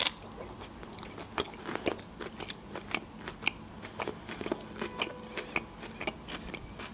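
A crisp bite into a lettuce leaf wrapped around çiğ köfte at the very start, then chewing with many small wet clicks and smacks.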